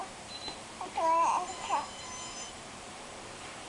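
A baby babbling: a brief sound right at the start, then a longer pitched, wavering vocal sound about a second in and a short one just before two seconds.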